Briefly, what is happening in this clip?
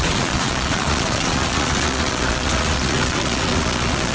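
Hail and rain falling on pavement, grass and puddles: a dense hiss of drops sprinkled with many small sharp ticks.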